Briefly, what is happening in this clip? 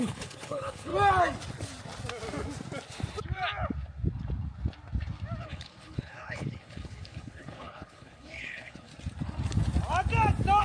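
Several horses milling and jostling at close range, their hooves thudding on snow and mud. Men's voices call out at times, loudest in a couple of stretches.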